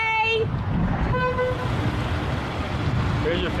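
Car horn honking twice: a half-second toot at the start and a shorter one about one and a half seconds in, over the low running noise of passing cars.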